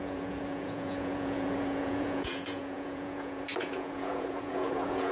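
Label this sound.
pan and spoon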